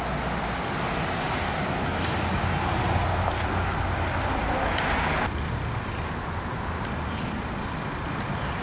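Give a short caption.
Crickets trilling steadily at a high pitch, over a low rumble of handling noise from a handheld camera being carried.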